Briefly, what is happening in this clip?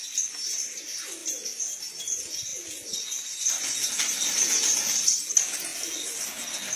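Domestic pigeons cooing in a loft.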